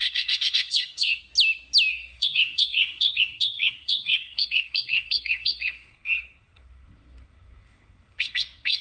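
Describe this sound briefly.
A caged wambi songbird singing loud, rapid phrases of sharp chirping notes, many sliding down in pitch.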